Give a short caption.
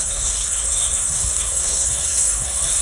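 Steady high-pitched chorus of insects, pulsing evenly.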